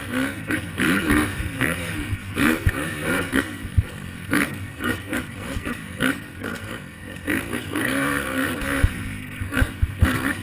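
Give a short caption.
KTM 250 dirt bike engine revving up and down over and over at trail speed.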